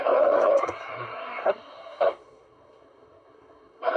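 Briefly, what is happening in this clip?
Amateur radio voice transmissions relayed through the International Space Station's FM repeater, heard over the receiver as thin, noisy, band-limited speech. Four transmissions switch on and off abruptly as stations key up and drop off, with short quiet gaps between them.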